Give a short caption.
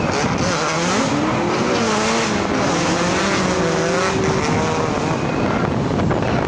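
Drift car engines revving hard and sweeping up and down in pitch as the throttle is worked through slides, with tires squealing.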